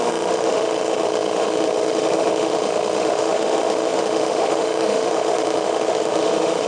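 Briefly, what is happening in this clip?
RCGF 15cc Stinger single-cylinder two-stroke petrol engine with its propeller running at high revs, near full throttle for top-end mixture tuning.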